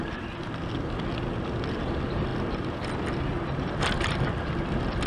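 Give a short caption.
Bicycle being ridden along a paved path, heard from the handlebars: a steady rumble of tyres and wind.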